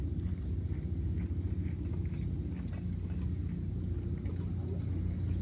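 Steady low machine hum, with faint scattered clicks over it.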